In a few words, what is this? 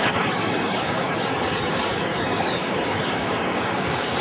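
insects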